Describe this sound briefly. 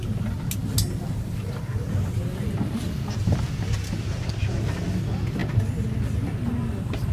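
Indistinct background voices of people talking, over a steady low hum.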